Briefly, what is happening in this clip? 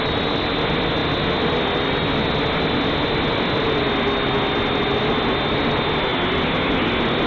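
Syma X5C-1 quadcopter's small motors and propellers whining loudly, picked up by its own onboard camera microphone, over a dense rushing noise.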